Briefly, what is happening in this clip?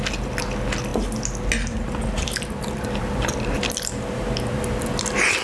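Close-miked eating sounds: chewing and biting on sardines in tomato sauce with rice, with frequent clicks and taps of a wooden spoon and fork against a wooden board.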